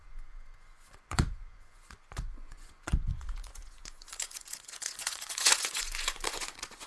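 A few sharp knocks, then a foil hockey card pack (2015/16 Upper Deck Series 1) being torn open, its wrapper crinkling for a couple of seconds near the end.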